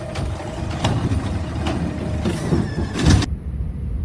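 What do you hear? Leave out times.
Automated side-loader garbage truck running while its hydraulic arm lifts and tips a wheelie bin into the hopper, with several sharp clanks and knocks.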